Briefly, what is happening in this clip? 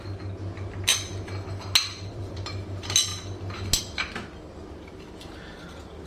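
Metal pulley halves and spacer plates of a Fiat 500 fan pulley clinking and knocking against each other as they are handled and set down.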